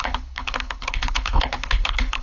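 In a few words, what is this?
clicking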